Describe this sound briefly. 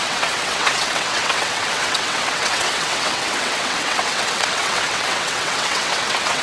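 Steady rain falling on leaves: an even patter with scattered sharper drop hits close by.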